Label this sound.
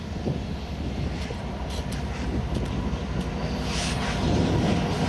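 diesel locomotive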